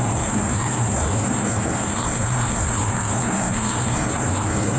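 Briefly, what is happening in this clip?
Steady high-pitched trill of a summer insect chorus, continuous throughout, with a faint low hum underneath.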